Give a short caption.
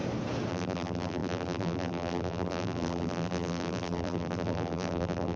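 A heritage train of vintage carriages running at speed, a steady loud rush of wheels on rails with clickety-clack, while crossing a steel bridge. Wind rushes over the microphone held out of the carriage window.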